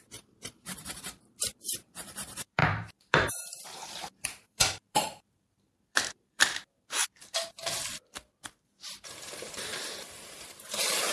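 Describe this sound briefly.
Kitchen prep sounds: irregular sharp knife taps and clicks on a plastic chopping board as green chillies are chopped.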